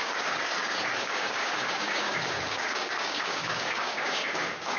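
Audience applauding: many people clapping steadily, tailing off at the very end.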